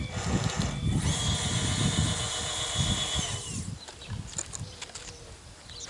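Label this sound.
RC motor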